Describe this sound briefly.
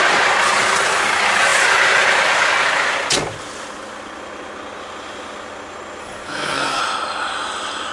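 Outdoor noise from a truck-stop lot.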